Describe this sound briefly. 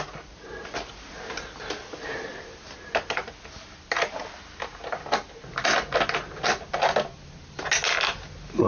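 Irregular clicks and clacks of a screwdriver and small fasteners on a motorcycle's plastic battery cover as it is being undone.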